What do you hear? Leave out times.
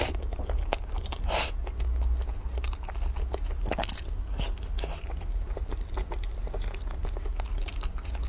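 Close-miked biting and chewing of a dark bread bun, with irregular crunching and crackling through the whole stretch, over a steady low hum.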